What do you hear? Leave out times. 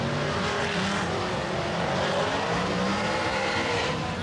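Two drift cars in a tandem run, engines revving high and swinging up and down in pitch as they slide through the corners, over a constant tyre squeal.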